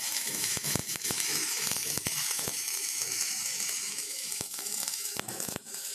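Electric welding arc burning on steel: a steady crackling sizzle peppered with sharp pops, breaking off for a moment just before the end.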